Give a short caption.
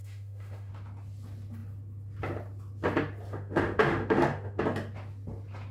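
Hollow plastic knocks and clatters from handling reverse-osmosis membrane housings and their clips on a bench.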